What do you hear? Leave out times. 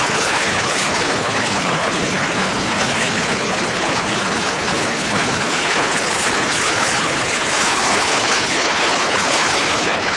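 Steady rushing wind noise on the microphone of a camera mounted on the outside of a moving car, covering any engine or tyre sound.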